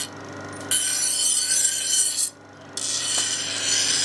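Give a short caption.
Steel knife blade ground against a large spinning abrasive wheel.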